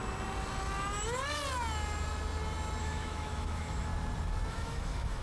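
Electric motor and propeller of a Crack Wing foam flying wing, whining in flight. The whine rises and then falls in pitch about one and a half seconds in, as the wing passes or the throttle changes, then holds steady before fading out near the end.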